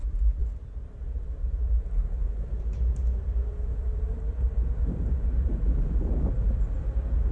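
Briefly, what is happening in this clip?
Backfire Ranger X2 electric all-terrain skateboard on the move: a loud, steady low rumble from the wheels rolling over the ground.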